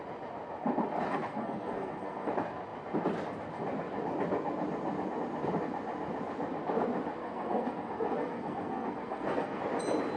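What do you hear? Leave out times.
Meitetsu 6500 series electric train running, heard from inside by the cab.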